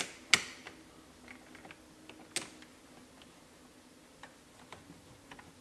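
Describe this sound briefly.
Dashboard toggle switches of a Jaguar E-Type clicking as a cloth is wiped over and around them.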